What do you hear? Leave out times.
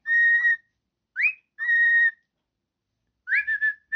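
Cockatiel whistling a repeated tune.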